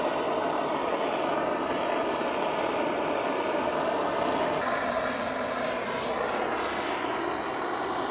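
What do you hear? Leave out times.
Steady drone of an aircraft engine passing over.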